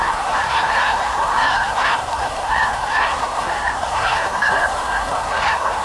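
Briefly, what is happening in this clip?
A flock of wild geese honking as they pass over, a continuous chorus of many overlapping calls.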